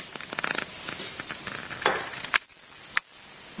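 Handling noises from thin sheet metal and copper parts being moved about: a quick rattle of small clicks in the first second, then two sharp knocks about two seconds in.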